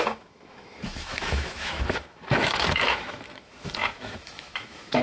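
Cardboard packaging rustling and scraping as the inner box is handled and lifted off a plastic toy spaceship, with a few sharp clicks and knocks.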